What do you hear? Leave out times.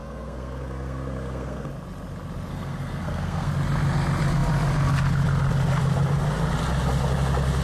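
Toyota Land Cruiser 80-series SUV idling steadily.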